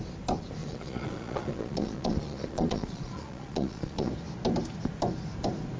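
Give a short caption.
Pen tapping against the screen of an interactive whiteboard while writing in block capitals.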